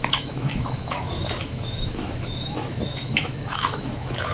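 Close-miked eating: chewing and crunching on food, with short wet mouth smacks and clicks at irregular intervals, loudest a little past halfway and again near the end.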